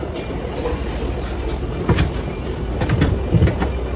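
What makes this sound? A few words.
impact driver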